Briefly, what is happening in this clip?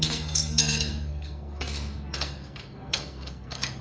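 Steel hand tools and sockets clinking and clattering as a socket extension is picked out and fitted onto a cordless drill.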